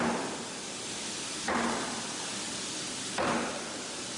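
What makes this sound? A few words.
sledgehammer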